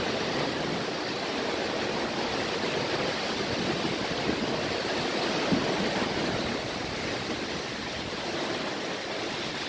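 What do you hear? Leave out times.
Hard, heavy rain pouring down in a dense, steady hiss.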